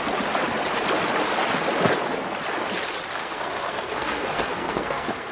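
Steady wash of river water and wind: an even hiss with no distinct events.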